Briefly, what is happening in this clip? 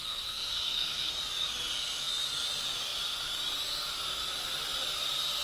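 Micro FPV quadcopter's motors and propellers whining in flight, the high pitch wavering up and down as the throttle changes.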